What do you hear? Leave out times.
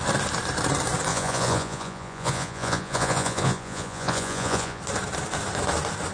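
A utility knife slicing along the packing-tape seam of a cardboard box, with irregular crackling, scraping and clicking as the blade cuts through tape and drags over the cardboard.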